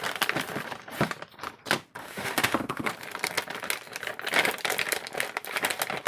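Crinkly plastic zip pouch rustling and crackling as it is handled and tipped out, with small cardboard stationery boxes knocking against it and the table.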